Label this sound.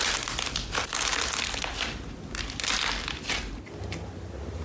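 slime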